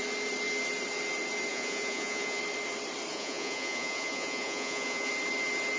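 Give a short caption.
Hoover SteamVac Dual V carpet cleaner running steadily as it is pushed over a rug, its suction motor holding a constant whine while it draws cleaning solution back out of the carpet.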